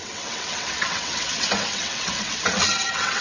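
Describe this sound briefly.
Sliced onions and whole spices frying in oil in an aluminium pot, sizzling steadily while a slotted spoon stirs them, with several short scrapes of the spoon against the pot.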